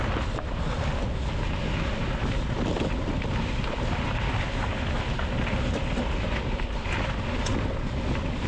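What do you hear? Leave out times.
Steady wind rush buffeting the microphone of a camera on a mountain bike riding fast down a dirt singletrack, with the rumble and rattle of the tyres and bike over the ground.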